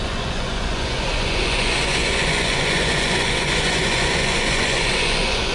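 Hooded hair steamer running, a steady hiss of steam that grows louder about a second in and eases off near the end.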